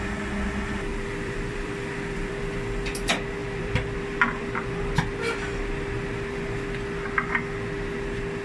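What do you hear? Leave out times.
Hot cooking oil poured from a wok onto steamed pompano sizzles in a few loud hissing bursts.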